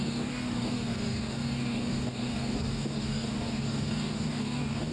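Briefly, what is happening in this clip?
TBS Discovery quadcopter's brushless motors and propellers buzzing in flight, heard from a camera on the drone itself. The pitch wavers up and down with the throttle, and brief rushes of wind hit the microphone a few times.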